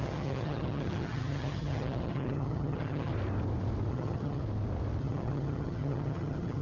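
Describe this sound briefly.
Harley-Davidson Roadster's 1202 cc V-twin engine running steadily at cruising speed, heard from the rider's helmet under heavy wind rush on the microphone.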